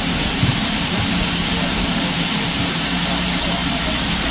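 Steam hissing steadily, high-pitched and unbroken, from a GWR 56XX tank steam locomotive standing still.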